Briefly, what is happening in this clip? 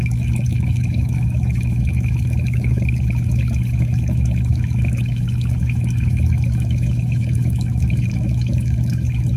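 Steady low hum and water noise heard underwater in a home koi pond, unchanging throughout.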